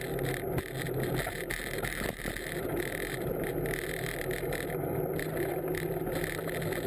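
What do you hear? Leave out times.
Blokart land yacht under sail: a loud, steady rumble and rush from its wheels rolling over the ground, with wind on the microphone.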